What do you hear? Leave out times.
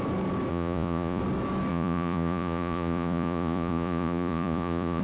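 Triple outboard engines of a patrol boat running at high speed.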